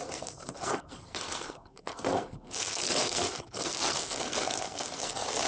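Clear plastic bag crinkling and rustling as a car stereo head unit is handled out of its packaging. Scattered rustles at first, then steadier crinkling for the last three seconds or so.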